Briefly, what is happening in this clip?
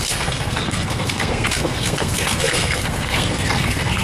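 Goats chewing and tearing at bananas and their peels, with irregular short crackles and smacks.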